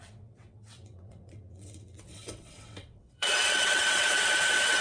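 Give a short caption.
Electric drill spinning a stone cylinder hone in a Mercury outboard cylinder bore.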